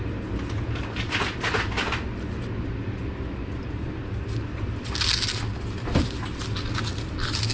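Panko breadcrumbs crunching and rustling in a few short bursts as pieces of snapper are pressed and rolled in them on a plate, over a steady low hum.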